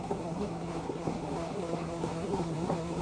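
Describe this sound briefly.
Compact cab tractor with a front-mounted snowblower running steadily while clearing snow, its engine giving a constant low drone.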